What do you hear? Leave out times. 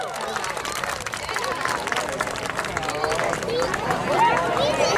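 Spectators' voices.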